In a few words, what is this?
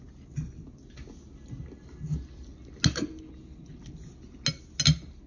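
cutlery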